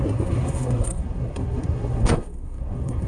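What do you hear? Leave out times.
Steady low outdoor rumble.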